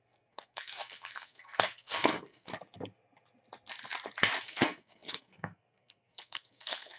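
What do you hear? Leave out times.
Plastic and foil wrappers of trading card packs being torn open and crinkled.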